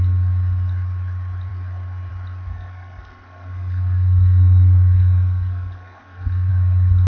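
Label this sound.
hum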